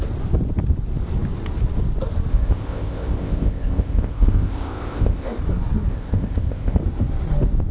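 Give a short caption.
Wind buffeting the camcorder microphone: a loud, continuous low rumble with gusty fluctuations.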